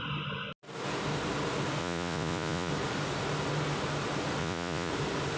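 Steady hum and broad hiss from a tanker ship's running machinery and ventilation. The sound cuts out for an instant just under half a second in and comes back with more hiss.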